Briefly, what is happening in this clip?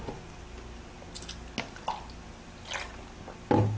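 A person drinking cola straight from a large plastic bottle, with wet mouth and swallowing sounds and scattered soft clicks.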